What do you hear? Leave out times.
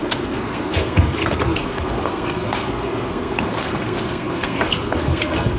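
A dog taking and chewing kibble treats: irregular small clicks and crunches, scattered through, over a steady low background.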